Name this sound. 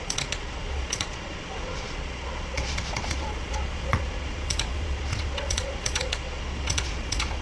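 computer keyboard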